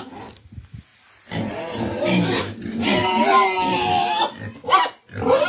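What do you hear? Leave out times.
Domestic pigs grunting and squealing over and over.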